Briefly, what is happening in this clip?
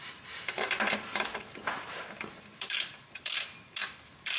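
Sharp metallic clicks from a torque wrench with a 3/8-inch extension.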